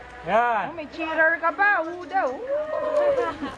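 Onlookers' drawn-out wordless cries of encouragement, several voices one after another, each rising and falling in pitch, with a longer held cry near the end.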